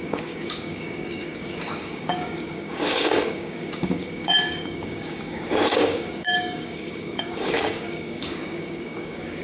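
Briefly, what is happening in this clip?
Hand scooping food from a glass bowl.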